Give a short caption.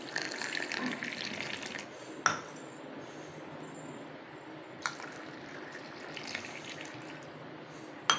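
Frothy egg-and-milk mixture poured back and forth between two stainless-steel tumblers: two stretches of splashing pour.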